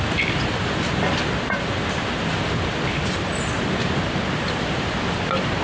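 Steady hiss of background noise with a few sharp clicks, two of them louder, about one and a half and five seconds in.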